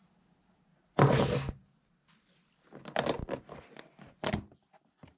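Handling noises: a loud thunk about half a second in, then clicks and crackles of a clear plastic storage box and the rustle of paper envelopes as gloved fingers sort through them.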